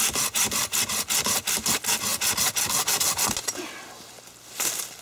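Folding pruning saw cutting through the base of a green sapling in quick, even strokes, about five a second, that stop suddenly about three and a half seconds in. A single sharp knock follows about a second later.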